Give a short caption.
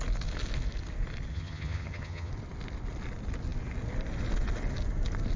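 Bicycle tyres crunching over a loose gravel path, a dense run of small crackles, with wind rushing across the microphone.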